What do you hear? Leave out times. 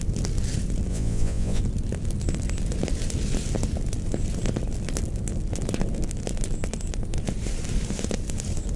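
Fire crackling, with frequent sharp pops and snaps over a steady low rustle.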